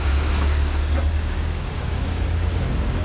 Soundscapes > Urban
Street Ambience, Chinatown, Bangkok, Thailand (Feb 22, 2019)
Street recording in Chinatown, Bangkok, on February 22, 2019. Captures the mix of traffic and lively energy.
ambience, Bangkok, Chinatown, street, Thailand, traffic, vendors